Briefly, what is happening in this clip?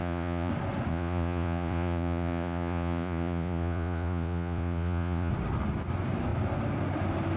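Heavy diesel engine running hard, its pitch rising and falling again and again as it revs up and eases off, over a low steady drone.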